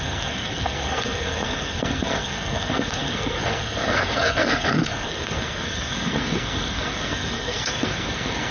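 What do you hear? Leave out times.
A kitchen knife knocking and cutting on a wooden chopping board as raw chicken drumsticks are cut, in scattered irregular knocks.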